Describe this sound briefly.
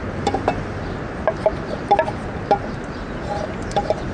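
Wooden spoon scraping and knocking against the inside of a small metal pot, an irregular string of sharp clicks and taps, some with a brief metallic ring.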